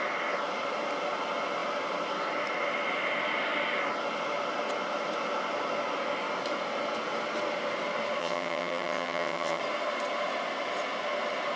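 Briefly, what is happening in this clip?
Metal lathe running steadily while turning a brass workpiece, a constant mechanical hum with a few held tones and an occasional brief falling whine.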